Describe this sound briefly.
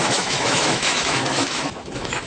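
Paper fast-food bag and food wrappers rustling and crinkling as takeout is unpacked.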